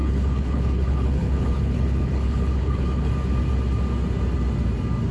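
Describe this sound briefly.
Cabin sound of a CRJ-900 landing: the rear-mounted General Electric CF34 turbofans give a steady whine over a loud, low rumble.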